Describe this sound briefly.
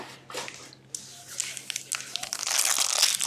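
Plastic wrap crinkling and tearing as a sealed box of hockey cards is unwrapped and its packs pulled out.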